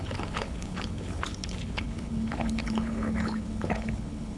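Close-up chewing of French fries: soft, irregular wet mouth clicks with closed lips, and a sip of water from a glass near the end. A faint steady hum runs underneath.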